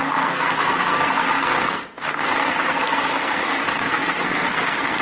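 Food processor motor running, chopping and blending a thick corn batter; it stops for a moment about one and a half seconds in, then runs again.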